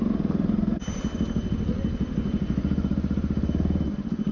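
Bajaj Pulsar NS200's single-cylinder engine running with a fast, even pulse as the bike picks its way over a rough, rocky dirt track, with some clatter. The sound changes abruptly about a second in.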